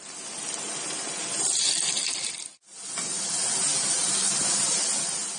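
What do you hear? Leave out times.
Dal fritters deep-frying in hot groundnut oil: a steady sizzling hiss with crackle, heard in five short stretches separated by brief silences, the crackle louder in the last stretch.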